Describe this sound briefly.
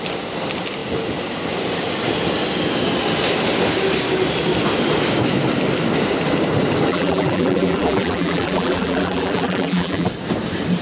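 A JR Central KiYa 97 series diesel track-inspection railcar pulls into the station and passes close by.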